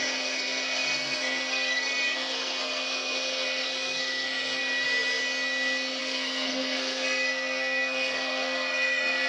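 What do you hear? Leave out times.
CNC router spindle running steadily while its bit carves a wooden bed panel: an even whine with several held tones over the scratchy noise of the bit cutting the wood.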